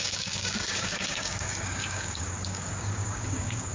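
Ice water streaming and dripping off a drenched person just after a bucketful has been poured over his head, the splash dying away in the first second into scattered drips.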